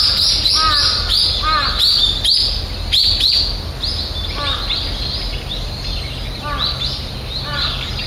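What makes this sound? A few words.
birds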